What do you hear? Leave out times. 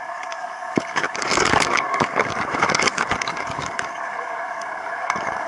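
Underwater recording from a rubber-jig (tai rubber) rig.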